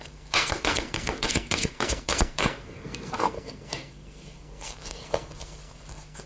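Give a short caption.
A deck of angel-message oracle cards being shuffled by hand.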